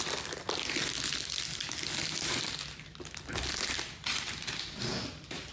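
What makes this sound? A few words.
plastic wrap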